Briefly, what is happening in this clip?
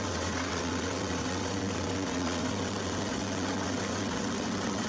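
CAT 336D2 hydraulic excavator's diesel engine running steadily, a loud, even low drone with no marked revving or knocks.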